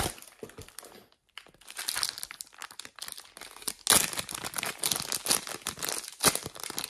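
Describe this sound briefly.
Clear plastic zip bag crinkling and rustling as hands handle it and pull green slime out of it: dense, irregular crackling with a few short pauses.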